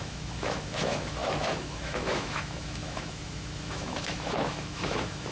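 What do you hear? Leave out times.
Irregular footsteps and scuffs on a floor, a few sharper knocks among them, over a low steady hum.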